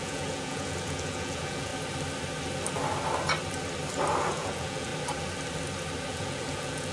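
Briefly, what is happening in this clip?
Karaage pieces deep-frying in a stainless steel pan of hot oil, with a steady sizzle of bubbling oil.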